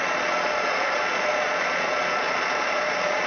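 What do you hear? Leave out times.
Microcut Buffalo-Seiki 1740 centre lathe running under power with its spindle turning: a steady mechanical whine of several held tones over even machine noise.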